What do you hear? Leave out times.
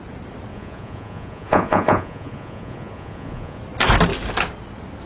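Three quick knocks on a wooden door.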